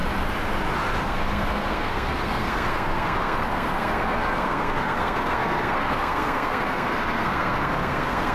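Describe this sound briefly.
City road traffic: motor vehicles running past, their engine tones rising and falling over a steady roadway hum.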